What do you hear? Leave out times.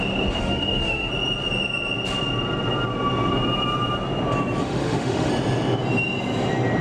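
Bombardier R142 subway train pulling into an elevated station: a steady rumble and clatter of wheels on rail as it runs in along the platform.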